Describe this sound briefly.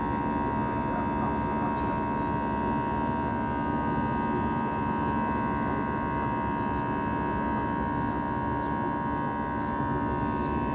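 Jet airliner cabin noise during the climb after takeoff: the steady drone of the engines and rushing air, with a steady high whine running through it.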